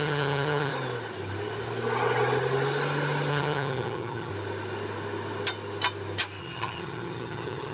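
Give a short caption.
Borewell drilling rig's diesel engine running under load, its pitch rising and falling several times as it is revved up and eased back.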